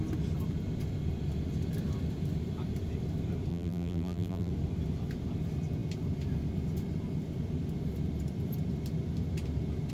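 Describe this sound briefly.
City bus running slowly, heard from inside the cabin: a steady low engine and road rumble, with faint voices in the background.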